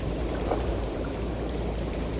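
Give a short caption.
Sea wind buffeting the microphone and waves washing against a breakwater, with a low steady hum underneath and a few faint clicks.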